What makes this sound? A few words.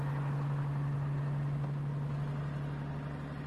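railcar engine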